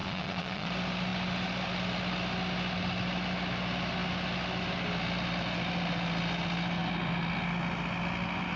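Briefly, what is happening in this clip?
Farm tractor's diesel engine running steadily under load while it drives a rotavator tilling the soil, growing a little louder as the tractor comes closer.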